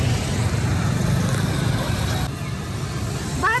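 Street traffic noise: a steady low rumble of passing motor vehicles, easing a little about two and a half seconds in.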